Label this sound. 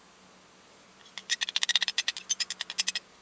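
pouring liquid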